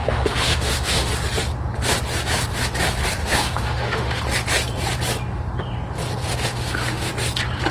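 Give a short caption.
Hand scrubbing of algae off a rubber koi-pond liner, in repeated rasping strokes, with water splashing and sloshing around the legs of someone wading. A steady low hum runs underneath.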